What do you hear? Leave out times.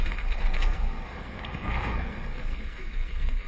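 Downhill mountain bike rolling fast over a dirt trail: tyres crunching on dirt and gravel under a steady rumble of wind on the microphone.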